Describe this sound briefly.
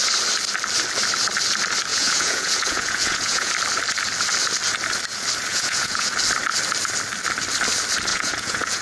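Volcano board sliding down a slope of loose volcanic cinder.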